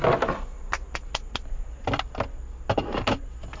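Plastic food containers and bags handled and set down on a counter: a string of light clicks and knocks over a low steady hum.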